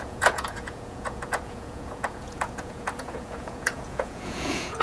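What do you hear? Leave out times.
Small Phillips screw being driven into the plastic mounting bracket of an alarm console with a hand screwdriver: faint, irregular clicks and ticks.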